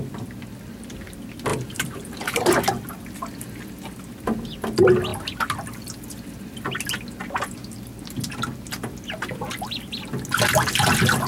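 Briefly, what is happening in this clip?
Ducklings paddling and splashing in shallow water in a plastic tub.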